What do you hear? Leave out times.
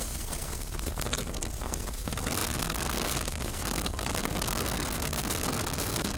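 Steady, loud rush of wind and engine drone of a small high-wing jump plane in flight with its door open, the airflow buffeting the microphone.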